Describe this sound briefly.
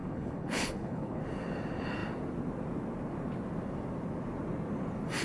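Steady room ambience, a low hiss and hum.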